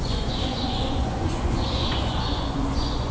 Berlin Bürknerstr., backyard window - carpet cleaning
my neighbour is cleaning his carpet after a party
Berlin, Germany, 13 June 2010, ~16:00